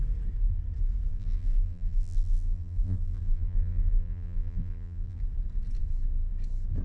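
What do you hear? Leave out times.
Cabin sound of a 2008 Volkswagen Jetta's 2.0-litre four-cylinder turbodiesel driving slowly: a steady low rumble.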